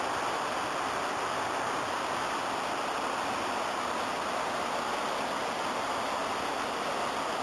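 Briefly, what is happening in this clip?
River in spate after heavy rain, rushing steadily over white-water rapids and a small rocky cascade.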